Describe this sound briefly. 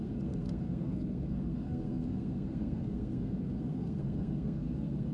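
Steady cabin noise of a Boeing 737-800 taxiing on the ground, its CFM56-7B turbofan engines at idle, heard from a window seat beside the engine. It is an even, low drone with no change in pitch or level.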